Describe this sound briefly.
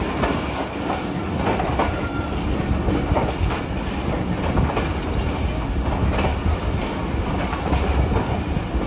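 Passenger train running on the rails: a continuous rumble with the clickety-clack of wheels over rail joints.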